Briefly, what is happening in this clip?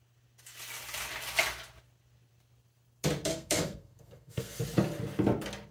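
Dried beef jerky being pushed by hand off a dehydrator tray's mesh sheet and dropped onto a metal baking sheet: repeated rustling, scraping swishes and brittle clattering of the stiff strips, with a few sharp clicks. A low steady hum runs underneath.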